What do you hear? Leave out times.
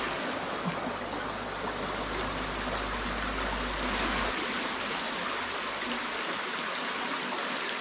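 Steady rushing of a shallow river flowing over its limestone rock bed, with a few faint taps.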